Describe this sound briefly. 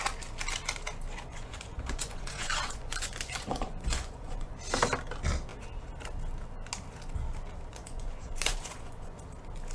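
Clear plastic wrapping from trading card packs being torn open and crinkled, with irregular crackles and light clicks as cards and packs are handled.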